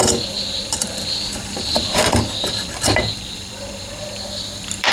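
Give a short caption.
Pliers clicking and clinking against the rusted cast-iron body and lid of an antique charcoal iron.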